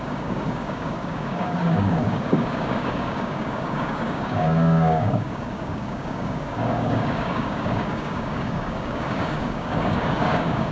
Arizona Regen Leinenknarren
Shot in the bunk of a motorboat at night in the rain. The rain rushes, the ropes creak, the boat hits the jetty once
boat, bunk, rope, rain, field-recording, water